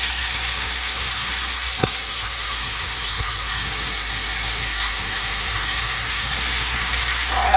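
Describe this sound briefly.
Distant farm tractor's diesel engine running steadily as it tills a field, a low even hum under a hiss of outdoor noise.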